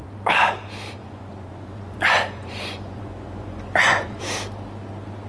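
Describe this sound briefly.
A man breathing out hard with each rep of a set of triceps dips.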